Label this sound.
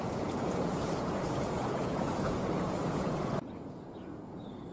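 stream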